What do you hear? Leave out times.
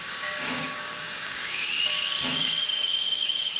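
1875 Baldwin 2-6-0 steam locomotive Glenbrook hissing steadily with steam.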